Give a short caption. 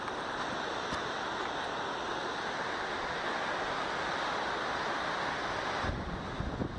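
Steady rush of wind and waves breaking on the shore.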